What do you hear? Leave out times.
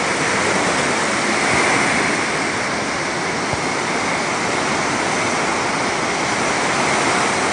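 Lake Ontario waves breaking and washing up onto a sandy beach: a steady rush of surf.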